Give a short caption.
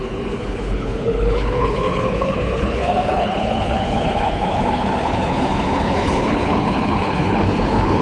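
Alstom Metropolis metro train accelerating away from the platform. Its traction motors give a whine that climbs steadily in pitch, with several tones rising together, and the running noise grows louder as it gathers speed.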